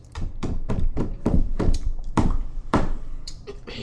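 Hands slapping or drumming on a tabletop: a quick run of about a dozen knocks, four or five a second, with the loudest knock about three seconds in.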